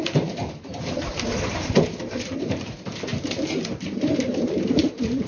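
Domestic pigeons cooing in a loft: low, warbling coos run on and overlap, with scattered light taps and clicks.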